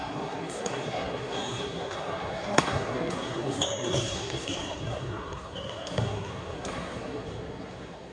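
Badminton rally in a gym: sharp racket strikes on the shuttlecock, the loudest about two and a half seconds in, with short high squeaks of shoes on the hardwood court, all echoing in the large hall.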